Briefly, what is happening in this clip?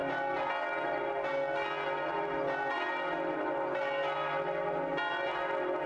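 Three Cornille-Havard bronze church bells (cast 1905 and 1954) swinging together in full peal, their strikes overlapping in a steady, continuous ringing.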